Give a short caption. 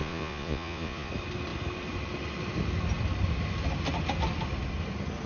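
Diesel engines of heavy construction machinery running steadily.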